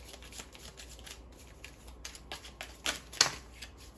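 Tarot cards being shuffled and handled, a run of short papery snaps and flicks, the loudest about three and a half seconds in.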